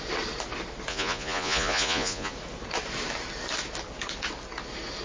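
Chewing crunchy corn-and-peanut puffs (jumbo Erdnussflips): an irregular run of sharp, crisp crunches.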